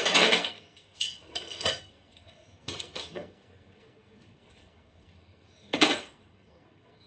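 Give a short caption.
Metal objects clattering and clanking in five or six separate bursts.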